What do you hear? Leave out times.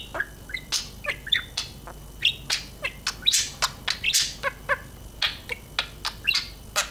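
Budgerigars chirping in a string of short, sharp calls.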